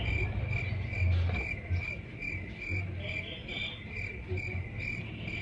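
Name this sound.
insect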